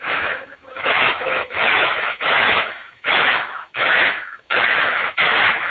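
Grain rattling and swishing on a flat winnowing tray, tossed in a steady rhythm of a little more than one toss a second.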